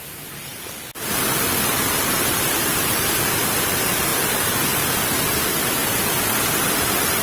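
Steady rushing hiss with no distinct events. It drops out for an instant about a second in, then comes back much louder and holds level.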